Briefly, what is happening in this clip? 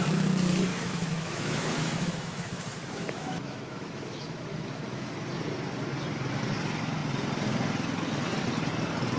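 Motor scooters and small motorcycles riding one after another through a narrow lane.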